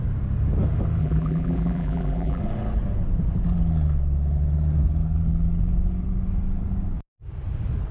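Engine and tyre noise inside the cab of a 4x4 driving on soft beach sand, the engine note dipping a little about halfway through and then coming back up. It cuts off abruptly about a second before the end, and wind noise on the microphone follows.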